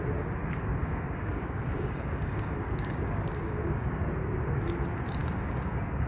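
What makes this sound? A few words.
dove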